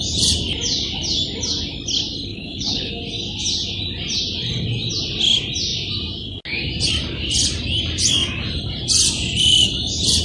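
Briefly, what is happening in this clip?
Birds chirping and twittering in a dense, busy chorus. It is a looped recording.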